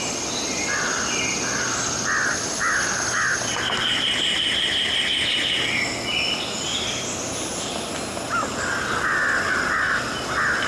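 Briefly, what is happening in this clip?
Outdoor insect chorus: a steady high-pitched trill.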